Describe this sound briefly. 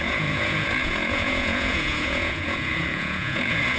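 Motocross bike engine revving up and down repeatedly as it is ridden hard round a dirt track, heard close up from a camera on the bike.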